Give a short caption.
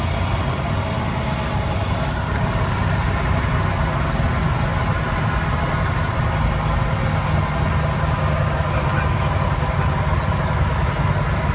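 Cessna 172's four-cylinder piston engine and propeller idling steadily, heard from inside the cockpit during the landing rollout.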